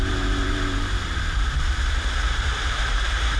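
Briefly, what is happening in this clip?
Outboard motor pushing a small aluminium boat along at speed: a steady rumble with water rushing along the hull.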